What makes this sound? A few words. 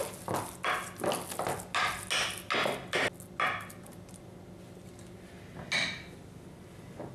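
mixing bowl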